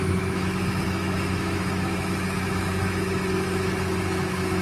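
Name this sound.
diesel engine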